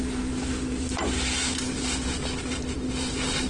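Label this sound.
fishing reel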